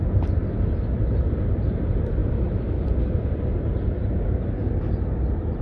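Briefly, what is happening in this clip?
Steady outdoor background noise on an airport ramp: a low rumble with a faint hiss over it and a few faint ticks, no engine running nearby.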